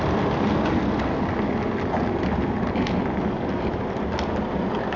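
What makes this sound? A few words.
model train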